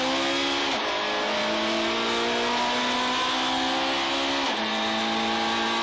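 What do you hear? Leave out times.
Rally car engine at full throttle, heard from inside the cabin, its note climbing steadily as it accelerates.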